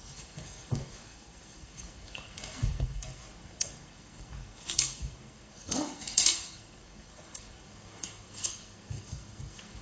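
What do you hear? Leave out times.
Plastic model-kit sprues and parts being handled on a tabletop, with a pair of side cutters brought up to a sprue.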